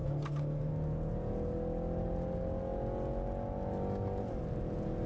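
BMW 330i's turbocharged four-cylinder petrol engine heard from inside the cabin, pulling under acceleration with the revs climbing steadily. The revs drop with an upshift about four seconds in.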